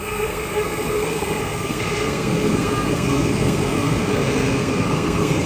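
Sydney electric suburban train approaching and growing steadily louder, its traction motors giving a steady whine over the rumble of wheels on rail.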